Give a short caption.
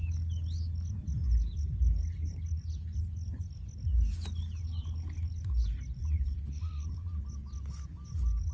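Open-field ambience: birds chirping and insects calling over a low rumble of wind on the microphone, with soft crunches of a calf cropping dry grass.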